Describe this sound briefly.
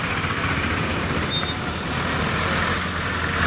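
Steady road-traffic noise along a flooded street, a continuous rushing haze of engines and tyres through water.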